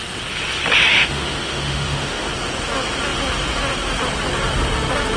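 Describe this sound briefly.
Insects buzzing over a low rumble that grows louder.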